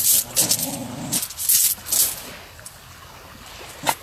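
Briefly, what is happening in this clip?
A dog whining in short rising and falling whimpers at intervals, among repeated brief hissy scuffs and rustles.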